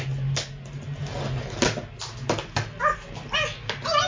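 Packing tape on a cardboard box being slit and torn open with a pen: sharp scrapes and rips of tape and cardboard. From about two and a half seconds in, a run of short high-pitched whining sounds.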